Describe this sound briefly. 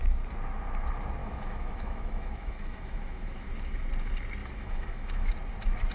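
Downhill mountain bike running fast over a dirt and gravel trail: rolling tyre noise and rattling over the bumps, under a constant, fluctuating rumble of wind on the camera microphone, with a few sharp knocks as the bike hits rough ground.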